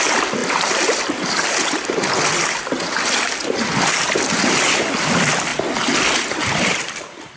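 Footsteps wading through shallow water, splashing about twice a second, fading out near the end.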